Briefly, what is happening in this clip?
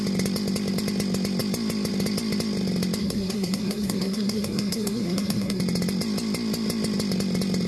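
Ported Husqvarna 395 XP two-stroke chainsaw with advanced ignition timing, idling untouched on the ground while still warming up after a cold start.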